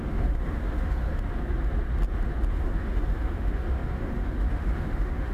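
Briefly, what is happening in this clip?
Quest velomobile rolling fast on a wet road, heard from inside the closed shell and hood.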